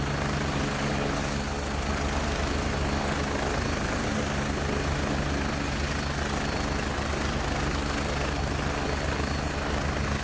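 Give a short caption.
Agusta 109 twin-turbine helicopter running on the ground: a steady turbine whine and high whistle over a low rotor thrum.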